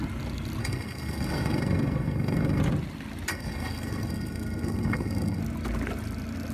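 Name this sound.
boat engine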